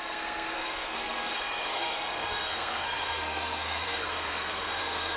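Table saw running at full speed with a steady motor whine, its blade ripping through a thin sheet of 3/16-inch lauan plywood from about a second in.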